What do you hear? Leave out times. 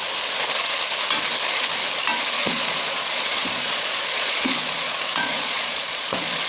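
Onion-tomato masala with spices and salt frying in oil, sizzling steadily while a metal spoon stirs it and clicks and scrapes against the metal pot.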